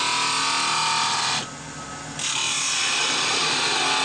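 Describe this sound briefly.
Wood lathe running at speed while a gouge cuts the bottom of a spinning wooden box, a loud hissing cut that breaks off briefly several times as the tool is lifted from the wood, over the steady hum of the lathe motor.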